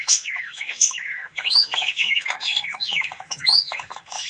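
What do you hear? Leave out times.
Mixed aviary flock of zebra finches and budgerigars calling continuously: dense, overlapping short chirps and squawks.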